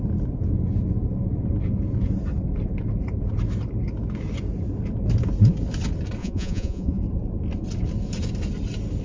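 Steady low hum inside a car cabin, with faint clicks and rustles of eating from a paperboard food tray. A short rising "mm" comes about five and a half seconds in.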